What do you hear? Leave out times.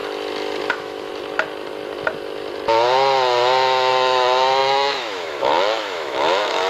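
Two-stroke chainsaw running at high revs as it saws the back cut of a large tree held open with felling wedges.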